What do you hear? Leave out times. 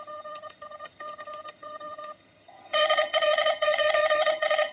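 Morse code (CW) tones from a QRP Labs QCX+ transceiver through a small attached speaker.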